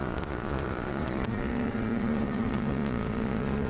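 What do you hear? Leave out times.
Ski-Doo MXZ 800 snowmobile's two-stroke twin engine running at cruising speed.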